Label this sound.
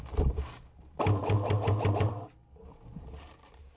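airsoft gun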